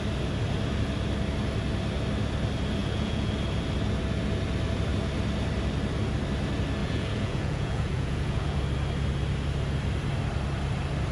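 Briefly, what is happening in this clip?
Helicopter in flight: a steady drone of rotor and engine.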